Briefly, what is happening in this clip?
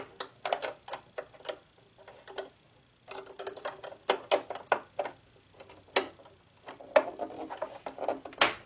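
Clicking and light rattling of a Brother LX3817 sewing machine's needle and bobbin-area parts being handled by hand, in irregular runs of quick clicks with short pauses between.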